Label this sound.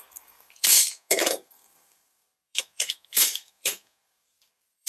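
rifle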